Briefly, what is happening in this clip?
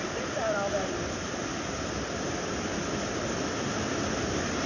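Waterfall pouring into a rock pool.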